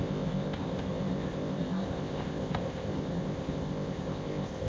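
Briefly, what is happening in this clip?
Steady cabin drone of an Embraer E190 on the ground, its GE CF34 turbofans idling along with the cabin air, an even hum with no rise in pitch.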